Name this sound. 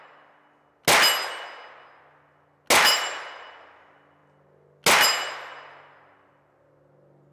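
metal clang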